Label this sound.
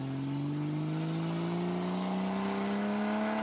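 car engine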